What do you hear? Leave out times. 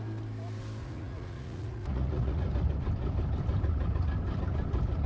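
Outboard motor of a small aluminium boat running steadily at cruising speed.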